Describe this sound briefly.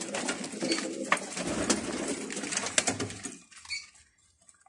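Domestic pigeons cooing in the loft cages, mixed with scratchy rustling and clicks.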